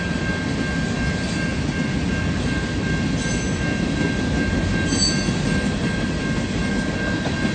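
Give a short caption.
Empty covered hopper cars of a freight grain train rolling past with a steady rumble of wheels on rail, and a few brief high wheel squeaks along the way. A grade-crossing bell rings steadily throughout.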